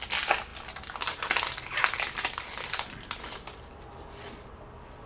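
Crinkling and rustling as trading cards and their plastic packaging are handled. The rustles are irregular and thin out after about three seconds.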